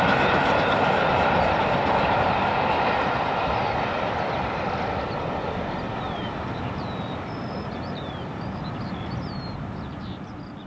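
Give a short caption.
Steam-hauled train behind LNER A3 Pacific 60103 Flying Scotsman receding, its rolling rumble slowly fading away.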